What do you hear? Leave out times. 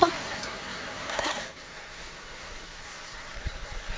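Street background with road traffic going by, over which steel utensils at a juice stall clink and knock now and then.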